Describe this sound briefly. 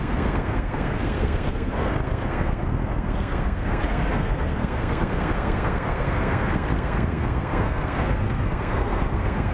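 Steady rush of wind and airflow buffeting the microphone of a camera riding on an unpowered radio-control slope-soaring glider in flight.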